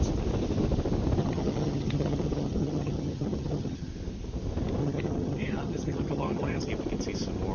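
Wind buffeting the microphone, a rough low rumble that runs on, with a faint voice near the end.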